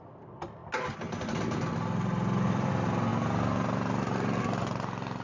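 Yerf Dog go-kart's Honda GX four-stroke engine running as the kart passes close by and pulls away. A sharp click comes about a second in, then the engine grows to its loudest and fades toward the end.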